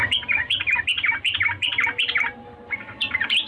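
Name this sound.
bulbul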